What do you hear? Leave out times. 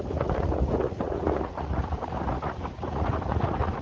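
Motorboat running across the water, with wind buffeting the microphone over the low rumble of the engine and the water rushing along the hull.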